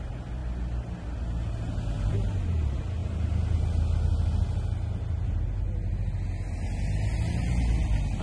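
Engine of a police van running close by, a low steady rumble that gets louder about two and a half seconds in.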